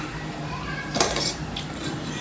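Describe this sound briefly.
Fingers mixing rice on a stainless steel plate, with scattered light clicks and scrapes.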